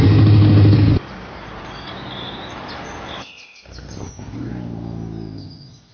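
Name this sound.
motor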